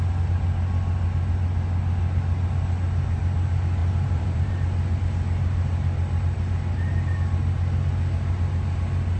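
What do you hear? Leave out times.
A ferry's engines running underway: a steady, loud low drone with a faint hum of higher tones above it.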